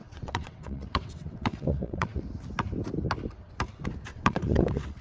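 A basketball being dribbled, bouncing on a hard court with sharp, even bounces about twice a second.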